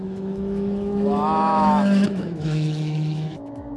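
Supercar engines running at low, steady revs as the cars roll slowly down the pit lane. The engine note steps down to a lower pitch about two and a half seconds in.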